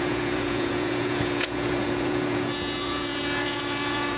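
Table-mounted router running with a steady motor hum while its bit rounds over the edge of a walnut board, with the rasp of the bit cutting the wood.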